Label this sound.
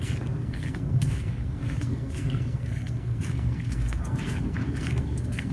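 footsteps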